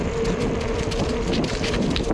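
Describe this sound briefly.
Wind buffeting the microphone on a moving bicycle, over the rumble of the tyres on the trail. A steady hum runs underneath, with scattered light clicks and rattles.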